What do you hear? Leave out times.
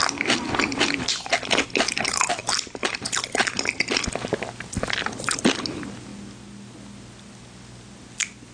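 Close-miked eating sounds.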